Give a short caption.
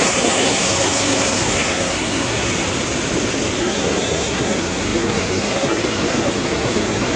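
Small waterfall splashing, a steady rush of falling water.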